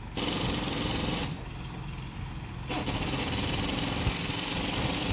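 Workshop machinery runs in two loud bursts of harsh noise, the first about a second long and the second about three seconds.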